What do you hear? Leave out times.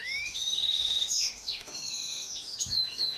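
Caged goldfinch mule (goldfinch × canary hybrid) singing hard: a long run of rapid trills, repeated upward-sweeping notes and bright high twittering, with a couple of brief pauses a little past the two-thirds mark.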